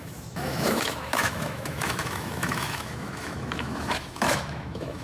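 Skateboard on rough concrete: wheels rolling, with two loud hard clacks of the board striking the ground, one about one and a half seconds in and another about three seconds later. A few lighter knocks and clicks come between them.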